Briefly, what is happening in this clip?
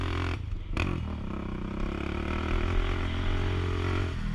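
Sport quad's engine running hard on a dirt track, its pitch climbing under throttle and falling back when the throttle is eased, over and over, with several short dips.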